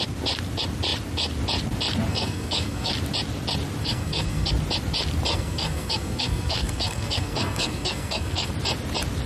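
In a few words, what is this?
hedgehog, cow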